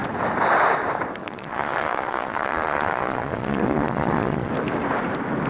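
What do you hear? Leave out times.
Wind buffeting a moving camera's microphone during a fast run down a groomed ski trail, mixed with a continuous scraping hiss of snow under the rider, rising and falling with the turns.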